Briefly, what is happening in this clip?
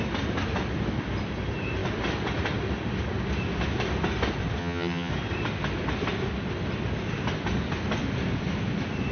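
Freight train of covered hopper cars and tank cars rolling past, steel wheels clicking over the rail joints in a steady clickety-clack.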